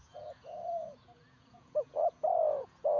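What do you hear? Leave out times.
Spotted dove cooing.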